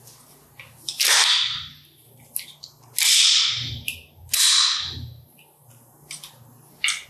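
CO2 hi-capa airsoft pistol giving three sharp hissing bursts, about a second apart, each fading within a second. Several small mechanical clicks follow near the end as the pistol's safety is worked.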